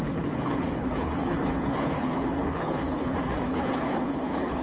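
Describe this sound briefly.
Bucharest Metro CAF train running, heard from inside the car.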